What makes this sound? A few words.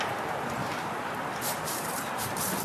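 pizza peel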